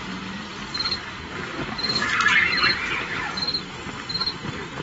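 A cricket chirping: short, high, pulsed chirps repeating evenly about every two-thirds of a second. Around two to three seconds in there is a louder, busier patch of higher sound.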